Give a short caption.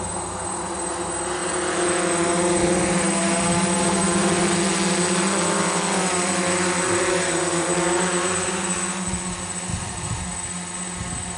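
DJI F550 hexacopter's six motors and propellers buzzing in a hover, the pitch wavering as the motors keep adjusting.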